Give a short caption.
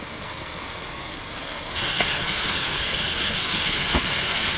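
Beef burger patties sizzling in a hot saj pan over a wood fire.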